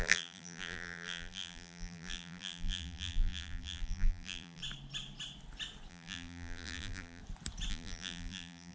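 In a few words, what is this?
animal chirp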